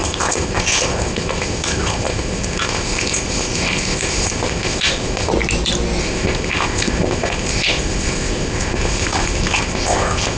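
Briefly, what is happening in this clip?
Close-miked mouth sounds of eating.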